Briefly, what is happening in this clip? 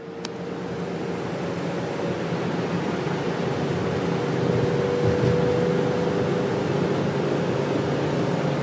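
Engine drone and road noise of a bus at highway speed, heard from inside the cabin.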